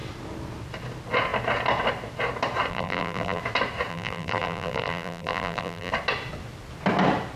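A quart bottle of motor oil being handled and emptied into the engine: a run of quick, irregular clicks and clatters for about five seconds, then one louder thump near the end.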